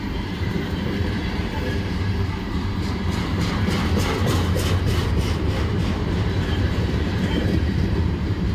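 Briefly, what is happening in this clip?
Freight train rolling past, its cars giving a steady low rumble.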